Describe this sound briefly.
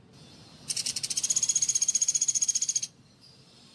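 Pelatuk beras (Sunda pygmy woodpecker) calling from its cage.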